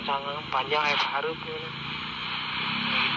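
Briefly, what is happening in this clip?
A voice coming through a Baofeng handheld two-way radio's speaker, thin and narrow-sounding.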